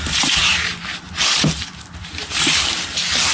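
Cardboard LP record sleeves sliding and scraping against each other as a hand flips through a box of vinyl records, with a couple of sharp taps as sleeves drop back, one about halfway and one near the end.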